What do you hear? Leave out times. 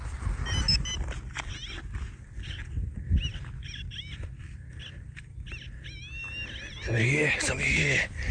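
A spade cutting into turf and soil, with scattered knocks and scrapes as the blade levers out clods.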